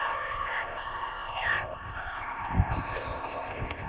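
Several people on a football sideline yelling during a play, with long, high-pitched shouts overlapping in the first two seconds and another round of shouts about two seconds in. Lower rumbling noise on the microphone fills the second half.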